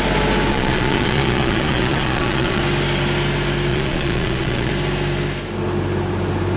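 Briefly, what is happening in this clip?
Bad Boy 4035h compact tractor's diesel engine running steadily, driving a PTO-powered Woodland Mills WG24 stump grinder.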